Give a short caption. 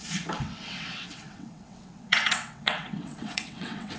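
Rustling and light knocks of cat tree parts being handled during assembly, a carpeted base and a sisal-wrapped post.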